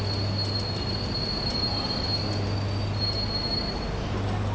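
An E3-series Shinkansen train, the Genbi Shinkansen, arriving at a platform and slowing to a stop, with a high steady squeal from its wheels and brakes that cuts off about four seconds in. A steady low hum runs underneath.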